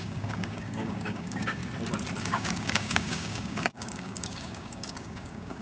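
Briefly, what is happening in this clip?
A dog panting close by.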